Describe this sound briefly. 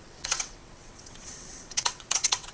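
Computer keyboard keys being typed.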